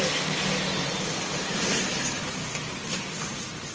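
Steady background noise like road traffic, with a low engine hum that fades out about a second in, and a few light clicks as garlic bulbs are picked through by hand in a plastic basket.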